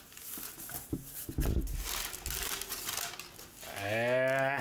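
Cardboard box flaps and paper packing being handled, with rustling, clicks and a low thump about one and a half seconds in. Near the end comes a man's drawn-out wordless vocal sound, rising then falling in pitch, lasting under a second and louder than the handling.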